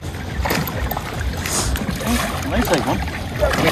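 Water splashing irregularly as a hooked ripsaw catfish thrashes at the surface and is scooped up in a landing net.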